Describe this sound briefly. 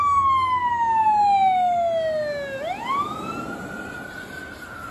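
Seattle Fire Department Medic One ambulance siren wailing in long, slow rising and falling sweeps. It fades steadily as the ambulance drives past and away.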